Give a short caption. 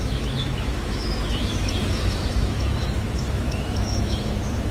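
Steady low hum and rumble of background equipment, with small birds chirping on and off and a faint, fast, regular high ticking through most of it.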